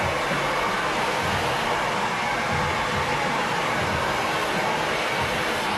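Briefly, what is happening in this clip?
Handheld hair dryer blowing steadily while hair is brush-styled.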